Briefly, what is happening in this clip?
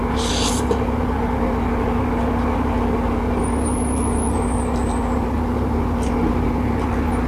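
A steady background hum with a constant low droning tone, under a few faint clicks and a short rustle of someone eating noodles with a wooden utensil.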